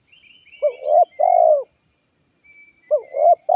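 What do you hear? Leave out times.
Spotted dove (tekukur) cooing.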